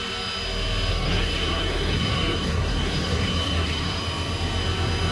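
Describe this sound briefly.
Cordless drill spinning an HVAC fan blade at full speed in a homemade rubber-cement spiderweb gun: a steady high motor whine over a rush of air from the blade.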